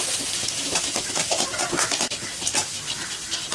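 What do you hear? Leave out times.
Metal spatula stirring and tossing shredded cabbage in a metal kadai, which is frying on a low flame.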